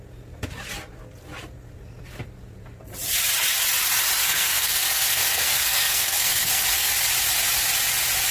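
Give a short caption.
A few light knocks.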